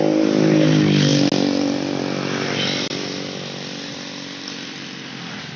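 A motorcycle engine passing close by, its pitch dropping as it goes past about a second in, then fading away.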